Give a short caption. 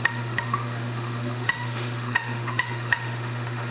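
Wood lathe's electric motor running with a steady hum, with irregular sharp ticks and light rattles from the machine.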